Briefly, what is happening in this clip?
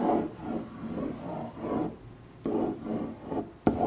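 Marker drawing on a whiteboard: a run of separate rubbing strokes, some longer and some shorter, with short pauses between them.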